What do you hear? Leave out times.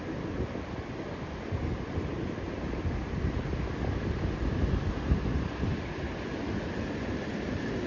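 Ocean surf breaking and washing over the shore in a steady rush, with wind buffeting the microphone in gusts.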